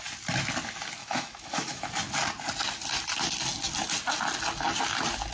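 Packaging crinkling and rustling by hand, with irregular sharp clicks and crackles, as a mailed package of coins is unwrapped.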